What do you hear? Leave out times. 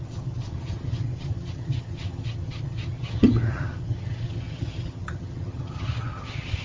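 Blackland Vector single-edge razor with a Feather Pro Super blade scraping through beard stubble on the cheek, faint.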